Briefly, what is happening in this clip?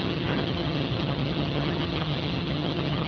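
Motorcycle engine running steadily at cruising speed.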